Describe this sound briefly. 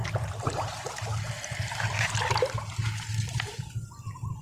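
Shallow lake water sloshing and splashing irregularly around a person wading through it, over a steady low rumble.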